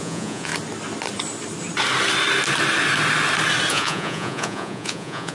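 Electric heat gun switched on about one and a half seconds in, blowing with an even hiss and a faint steady whine for about two seconds, then switched off and winding down. Scattered light clicks and crinkles of vinyl sticker film being handled.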